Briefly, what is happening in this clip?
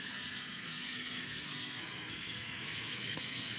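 Kaeser ASD 50 oil-injected rotary screw air compressor running on load at about 8 bar: a steady machine noise with a strong high hiss.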